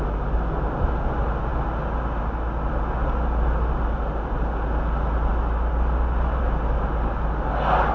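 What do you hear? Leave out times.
Steady road and engine noise of a car driving, heard from inside the cabin.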